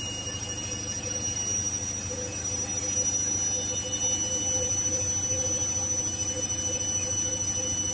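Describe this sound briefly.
Hoover H-Wash and Dry washer-dryer in its spin cycle: a steady high-pitched motor whine that climbs slowly as the drum picks up speed, over a low hum.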